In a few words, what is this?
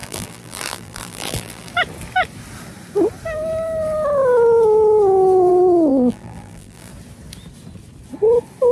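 cat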